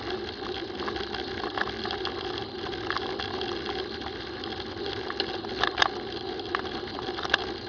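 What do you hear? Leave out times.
Mountain bike rolling down a gravel track, recorded by a camera riding on the bike: a steady rolling noise from the tyres on the gravel, with repeated sharp knocks and rattles as the bike hits bumps.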